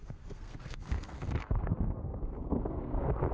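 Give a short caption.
Water splashing and wind buffeting an action camera at the water's surface.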